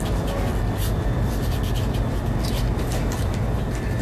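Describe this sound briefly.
Short, dry scratching and rustling of newborn kittens and their mother cat moving on the floor of a cardboard box, over a steady low hum.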